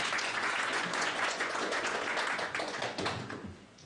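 Audience applauding, the clapping fading away near the end.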